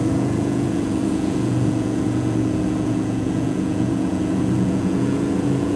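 Motorcycle engine running at low, steady revs while riding slowly in a low gear.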